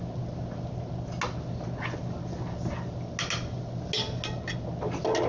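Metal pots, pans and utensils knocking and clinking: a few scattered light clicks, then a quicker run of knocks in the last three seconds. A steady low hum runs underneath.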